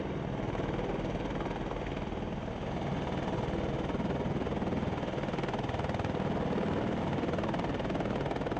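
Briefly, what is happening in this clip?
Apache attack helicopters hovering low nearby.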